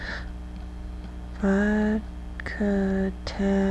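A woman's voice making three short, drawn-out sounds at an even pitch, over a steady low electrical hum.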